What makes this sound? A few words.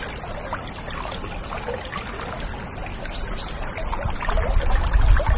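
stream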